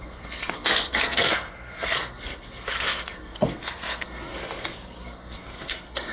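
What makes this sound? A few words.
playing cards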